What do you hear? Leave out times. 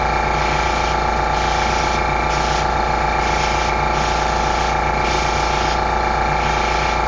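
A small air compressor runs steadily with a constant hum, under short, irregular bursts of hiss as an airbrush sprays paint.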